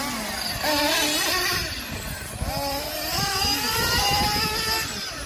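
Small glow-fuel (nitro) engines of radio-controlled cars, a Kyosho Inferno GT2 and a Mugen MTX2, racing around the track, their high buzzing pitch rising and falling as they accelerate and back off.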